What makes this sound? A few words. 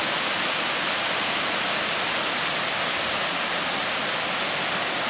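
stream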